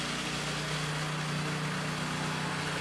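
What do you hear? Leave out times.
Petrol engine of a walk-behind TR 950 power trowel running steadily under load as its rotating blades smooth a fresh concrete floor slab.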